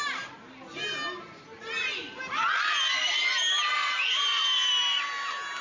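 A group of children shouting and cheering. The loudest part comes about two and a half seconds in, with long, high, held shouts.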